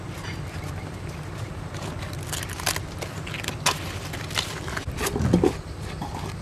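Wooden spoon scraping and tapping against a banana leaf and the rim of a clay mortar as shrimp paste is wiped off into it: scattered short clicks and scrapes, with one louder knock near the end.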